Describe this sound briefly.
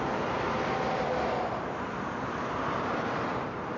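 Steady multi-lane motorway traffic.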